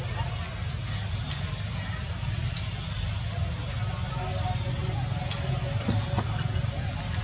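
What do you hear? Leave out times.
Forest insects droning on one steady high note.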